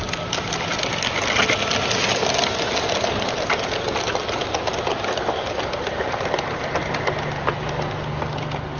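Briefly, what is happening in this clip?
LGB G-scale garden railway trains running on brass track: small wheels clicking over rail joints and electric gear motors whirring.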